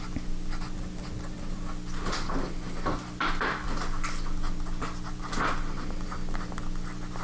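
Fountain pen nib scratching across notebook paper while writing a short line of words, in short irregular strokes.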